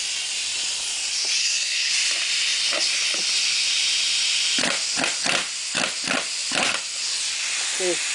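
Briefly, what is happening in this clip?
Air impact wrench hissing steadily with its trigger feathered.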